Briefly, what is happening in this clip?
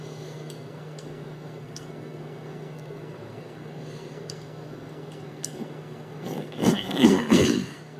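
Light metal clinks from the welded steel platen plate being handled on the grinder's arm, over a steady low electrical hum.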